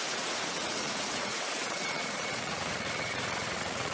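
Rotorcraft running: a steady rushing noise of turbines and air, with the even beat of turning rotor blades coming in clearer in the second half.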